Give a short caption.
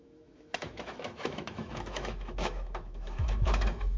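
VHS cassette being pushed into a TV/VCR combo.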